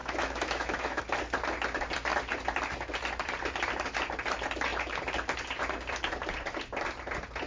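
Applause from a small audience, separate hand claps heard in a dense irregular run, easing slightly near the end.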